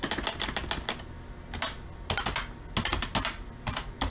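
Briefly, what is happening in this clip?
Typing on a computer keyboard: a couple of single key clicks.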